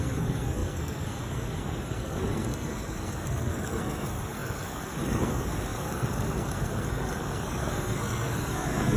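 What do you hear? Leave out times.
Loud, steady low rumble with a rain-like hiss underneath a large bridge, swelling a few times.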